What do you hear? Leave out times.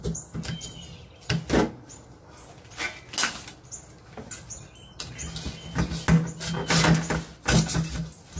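Irregular metallic clicks, knocks and scrapes of pliers working a cut-out disc free from a freshly cut hole-saw hole in a refrigerator's sheet-metal side, with short high chirps mixed in.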